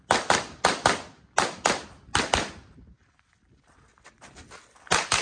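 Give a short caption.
Pistol shots fired in quick pairs and short strings.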